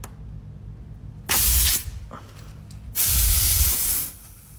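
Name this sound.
tyre repair tools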